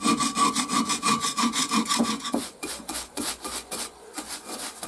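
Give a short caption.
Rapid back-and-forth scraping of rust inside a cast iron hand plane body.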